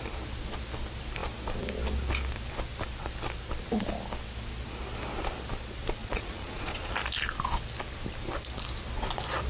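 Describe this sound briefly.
Bites and chewing of a cookie pie: crisp crunches of the cookie crust breaking between the teeth, and softer moist chewing of the filling. The crunches come irregularly all the way through.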